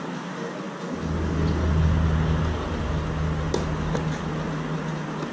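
A tennis racket strikes the ball once, a sharp crack about three and a half seconds in, with a fainter knock just after. Under it a low engine-like hum swells about half a second in and fades toward the end.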